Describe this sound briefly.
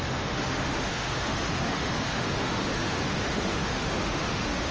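Loud, steady wind rush with a faint motor whine, heard through the wing-mounted keychain camera's microphone on an 800 mm foam T-28 RC plane in flight.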